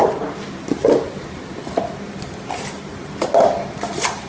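Red plastic party cups being set down on a stone countertop and onto one another as a pyramid is stacked: about half a dozen sharp, light taps at uneven intervals.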